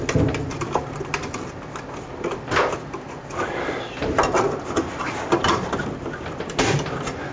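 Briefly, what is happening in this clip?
Sheet-metal junction box of a recessed can-light housing being handled with gloved hands, its snap-on cover and cables pressed into place: scattered sharp metal clicks and knocks with rubbing and rattling between them.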